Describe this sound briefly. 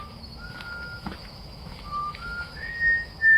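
Someone whistling a slow tune.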